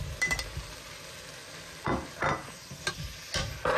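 Metal spoon scraping and clinking against a steel cooking pot as cooked beef is stirred into a thick curry, several sharp strokes, the loudest about two seconds in, over a faint sizzle from the pot.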